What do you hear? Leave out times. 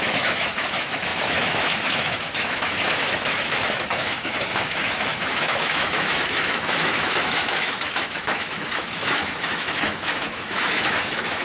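Hail falling hard with rain, pelting the roof overhead and the ground: a dense, steady clatter of countless small impacts that keeps up without a break.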